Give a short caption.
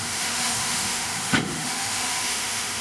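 Heavy earthmoving machine's diesel engine running steadily.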